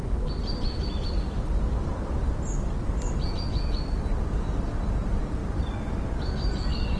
fallen tree, Piramida, Slovenia - creaking tree
spring breeze through tree crowns and light green soft, still furry leaves, fallen tree caught by another one, birds ...
24 April 2013, 17:09